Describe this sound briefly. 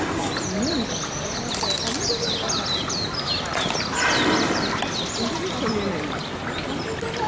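Small birds chirping in many quick, falling chirps over distant voices.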